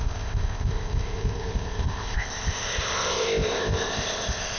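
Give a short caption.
Freewing F-15 electric ducted-fan model jet flying.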